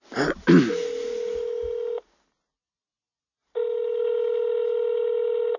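Telephone ringback tone heard through the phone line: a steady buzzing tone rings twice, about two seconds each, with a pause between. It comes just after a short rustling noise.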